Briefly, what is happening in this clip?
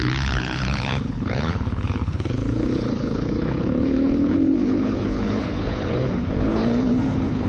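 Dirt bike engine heard from on board, running hard.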